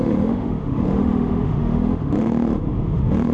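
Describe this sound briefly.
2007 KTM 450 EXC single-cylinder four-stroke enduro engine running while riding a dirt trail, its revs rising and falling, with short bursts of clatter from the bike a few times.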